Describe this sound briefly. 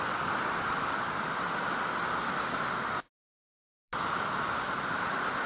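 Muddy floodwater torrent rushing past in a steady, even roar of water noise.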